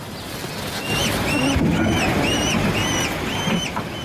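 Peregrine falcon chicks in the nest calling: a string of short, thin, high calls, about three a second, beginning about a second in.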